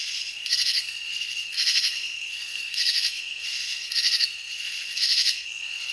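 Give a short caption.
Night chorus of calling insects: a steady, high-pitched trill throughout.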